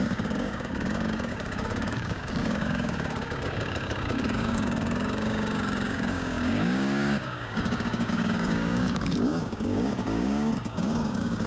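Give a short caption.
A KTM two-stroke enduro motorcycle engine being revved in short bursts of throttle, rising and falling again and again, as the bike is worked slowly through tight, technical going.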